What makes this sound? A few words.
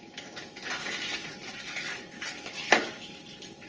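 balloon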